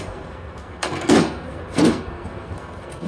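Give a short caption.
Clear plastic hamster cage lid being set down on its base and clipped shut.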